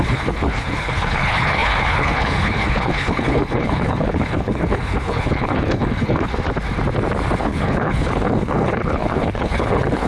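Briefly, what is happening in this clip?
Steady, heavy wind buffeting on a bike-mounted camera's microphone during road cycling at around 23–27 mph, mixed with road rumble.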